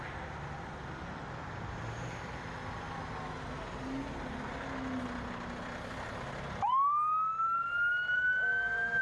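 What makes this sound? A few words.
fire truck siren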